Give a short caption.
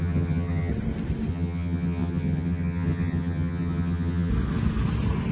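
Wind buffeting the microphone: a steady, fluttering low rumble.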